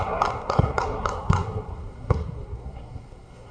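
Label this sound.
buzzer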